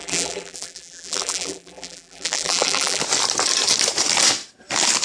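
Crinkling and rustling of a plastic bag being handled, in uneven bursts, with light clicks of small wooden toy-car tires spilling out.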